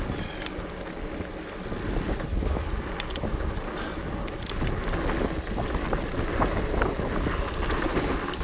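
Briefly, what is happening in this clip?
Wind rushing over the on-bike camera microphone and the fat tyres of a Trek Farley EX 8 fatbike rolling down a dirt trail, a steady rumble with many sharp clicks and rattles as the bike goes over bumps.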